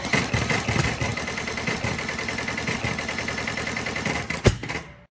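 Camless single-cylinder four-stroke engine with pneumatically actuated valves being turned over: a fast, dense clatter with a steady high whine through it. About four and a half seconds in there is one sharp bang, a backfire from an engine whose valve timing is not letting it complete combustion. The sound cuts off abruptly.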